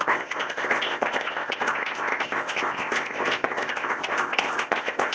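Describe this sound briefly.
Audience applauding, many hands clapping at once. It starts abruptly a moment in and holds steady.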